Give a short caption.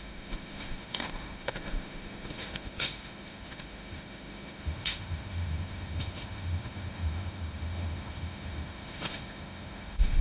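Dry sticks snapping and clacking as they are broken and laid over charcoal in a three-stone fire pit: a few scattered sharp cracks.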